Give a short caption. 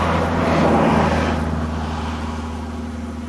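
A vehicle passing by.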